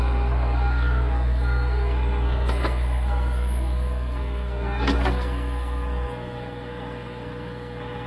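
John Deere 35G mini excavator's diesel engine running hard with a steady hydraulic whine as the boom, bucket and tracks pull the machine out of the mud, with a few sharp knocks of the bucket and tracks. About two-thirds of the way through, the engine's low hum drops suddenly to a quieter note.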